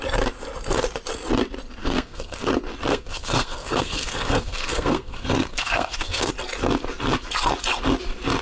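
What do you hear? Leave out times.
Small ice cubes bitten and chewed, a dense, unbroken run of sharp crunches and cracks.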